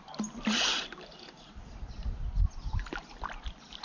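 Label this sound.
water splash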